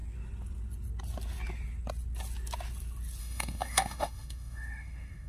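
Sharp clicks and taps of a plastic food container and its snap-on lid being handled and worked open, the loudest about four seconds in, over a steady low rumble.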